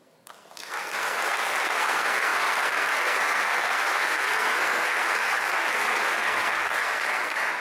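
Audience applauding, starting about half a second in and holding steady.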